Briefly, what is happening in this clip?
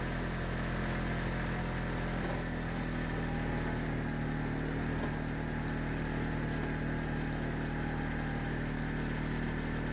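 Engine of an off-road vehicle running steadily at low speed.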